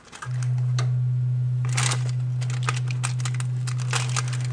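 Parchment paper crinkling and a fork scraping and tearing through a soft seitan loaf as it is pulled apart, in scattered small crackles and clicks. A steady low hum starts suddenly about half a second in and carries on under them.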